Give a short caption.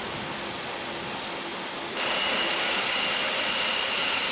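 A diesel shunting locomotive running on the tracks.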